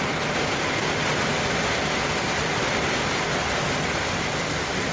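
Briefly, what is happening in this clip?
Steady rush of wind-driven rain and gusting wind from a passing hurricane storm band.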